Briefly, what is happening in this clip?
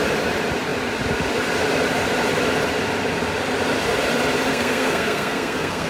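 Passenger coaches rolling past, their wheels rumbling and clattering on the rails, with several steady high tones over the top.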